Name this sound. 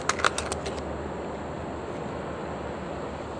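plastic lid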